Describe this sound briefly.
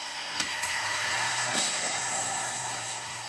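Fireworks going off.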